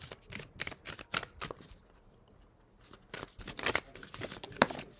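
A deck of tarot cards being shuffled by hand: two runs of quick flicking and slapping of the cards, the second starting about three seconds in.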